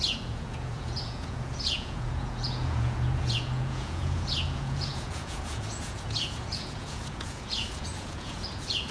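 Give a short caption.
A bird chirping faintly.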